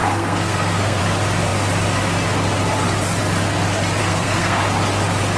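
Stainless-steel chestnut-roasting machine running: a steady motor hum under a dense churning noise as its stirrer turns the chestnuts through dark roasting sand.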